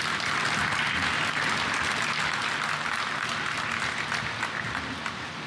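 Audience applauding, dying away gradually.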